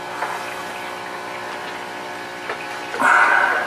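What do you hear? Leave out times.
A few light plastic clicks as canister-filter intake and outflow pipe parts are handled and fitted together.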